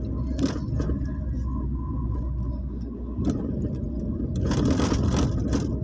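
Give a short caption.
Steady low rumble of a car's engine and tyres heard from inside the cabin while driving slowly.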